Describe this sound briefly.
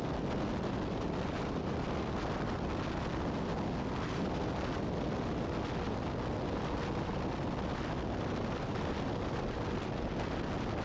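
Steady wind rumble on the microphone mixed with tyre and road noise from a vehicle travelling at highway speed. The noise is deepest in the low end and does not change.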